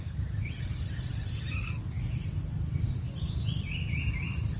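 Birds chirping now and then over a steady low rumble of outdoor background noise.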